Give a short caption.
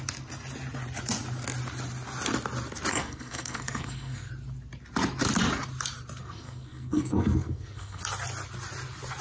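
A shipping package being opened by hand: irregular tearing, crinkling and rustling of the packaging.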